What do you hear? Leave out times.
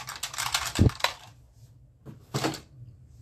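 Spring-powered toy pellet pistol being cocked and fired again and again.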